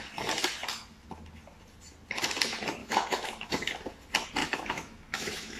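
Paper bag and paper cut-outs rustling and crinkling in the hands as glued paper pieces are pressed onto the bag. The sound is faint and comes in irregular crackly bursts with small clicks, mostly in the second half.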